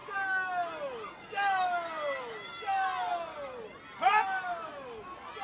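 Spectators at a swim race yelling encouragement: a string of high-pitched shouts, each falling in pitch, about one a second, the loudest about three and a half seconds in, over crowd noise.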